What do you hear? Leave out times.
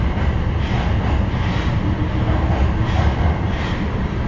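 Tokyo Metro Marunouchi Line 2000 series train standing at an underground platform: a steady low hum from its onboard equipment with a thin, steady high whine.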